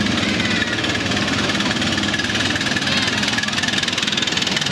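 Live-steam miniature locomotive running past as it hauls its passenger train, its exhaust beats coming rapid and even.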